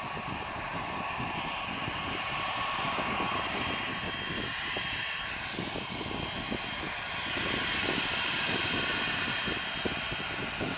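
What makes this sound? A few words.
jet engine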